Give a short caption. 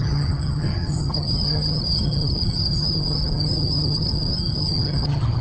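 Cricket singing.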